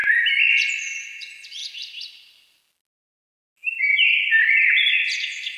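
Birdsong: two phrases of high, chirping notes, each a couple of seconds long, the second starting about three and a half seconds in, with complete silence between them.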